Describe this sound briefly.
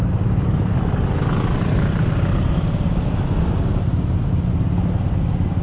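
Motorcycle engine running with a steady drone, heard from the rider's seat along with road and wind noise.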